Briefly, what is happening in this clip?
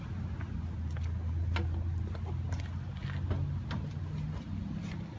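Scattered light clicks and taps of a black plastic pipe fitting being unscrewed and handled by hand at a pipe vise, over a steady low rumble.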